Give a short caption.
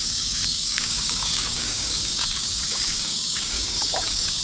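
Steady high-pitched chorus of insects, with a few faint scattered clicks and a low rumble underneath.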